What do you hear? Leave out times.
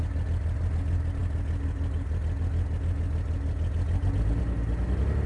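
A 2.9-litre Corvair air-cooled flat-six runs on an engine stand, still warming up from a cold start with no choke.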